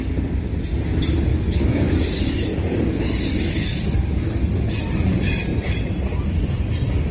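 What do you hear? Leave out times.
Slow-rolling freight train of tank cars passing: a steady rumble of steel wheels on the rails, with stretches of high-pitched squealing from the wheels that come and go.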